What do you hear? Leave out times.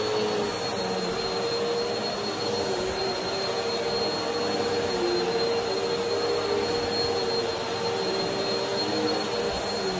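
Bissell upright bagless vacuum cleaner running steadily as it is pushed back and forth over carpet: a continuous motor drone with a thin high whine, its pitch wavering slightly with the strokes.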